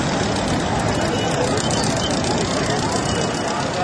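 People talking over a steady, dense rushing background noise.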